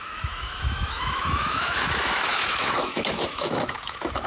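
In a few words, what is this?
RC car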